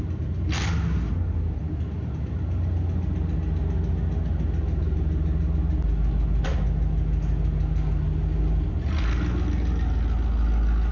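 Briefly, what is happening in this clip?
1991 Camaro RS's L03 305 V8 with throttle-body injection, breathing through a straight-through stainless exhaust with no catalytic converter or silencers, revved repeatedly with several sharp exhaust pops.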